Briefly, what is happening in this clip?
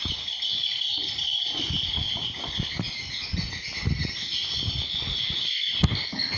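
Edible-nest swiftlets twittering in a dense, continuous high chittering chorus, with irregular low thumps and knocks underneath.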